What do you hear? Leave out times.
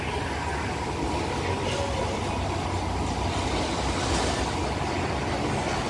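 Diesel train with Alsthom locomotive 4401 at the head, giving a steady low engine rumble.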